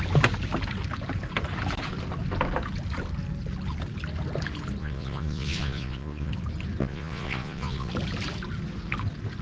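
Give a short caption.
Water trickling and sloshing with many small scattered clicks and pops, over a steady low rumble.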